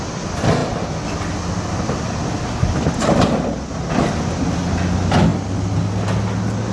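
Road vehicles driving over a railroad grade crossing, their tires knocking over the rails about five times, a utility truck towing a trailer among them. A steady hiss runs underneath.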